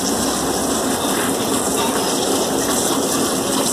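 A steady hiss, brightest in the high range, starting and stopping abruptly.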